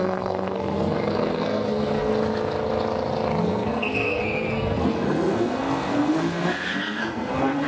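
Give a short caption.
Diesel pickup truck engines at a drag race.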